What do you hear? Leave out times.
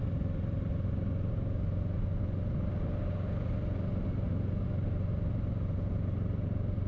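Kawasaki Z650's parallel-twin engine running steadily as the motorcycle cruises at just under 30 mph, with a steady rush of wind and road noise over the engine note.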